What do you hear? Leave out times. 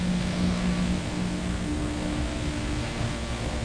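Steady electrical hum with a stack of low tones over constant tape hiss on an old videotape soundtrack.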